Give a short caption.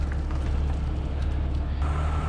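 A heavy rotator tow truck's diesel engine running steadily nearby, a constant low drone.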